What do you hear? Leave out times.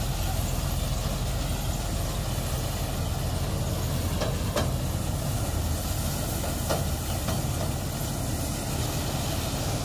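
Punni multi-crop harvester working as a thresher.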